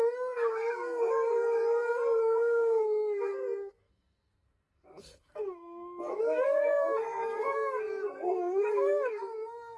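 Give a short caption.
Two Alaskan malamutes howling together in long, wavering, overlapping howls.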